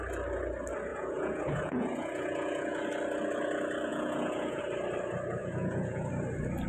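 Toyota Land Cruiser engine idling steadily, with two sharp knocks close together about one and a half seconds in.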